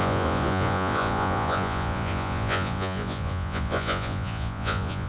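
Pickleball rally: hard paddles hitting a plastic pickleball in a run of sharp pops at uneven intervals, about six in all, the loudest two close together a little after the first second. A steady low background hum lies under them.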